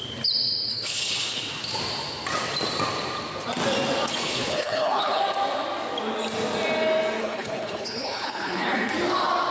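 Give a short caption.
Badminton rally: repeated sharp racket strikes on the shuttlecock, with people's voices talking throughout, all echoing in a large hall.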